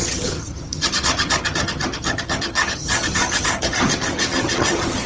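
Felt-tip markers scribbling on paper in quick, short back-and-forth strokes, faint.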